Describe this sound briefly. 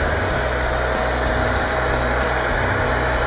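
Heat gun running steadily, a constant rush of air with a faint steady whine, blowing hot air onto vinyl film to soften it for stretching and tucking around a headlight.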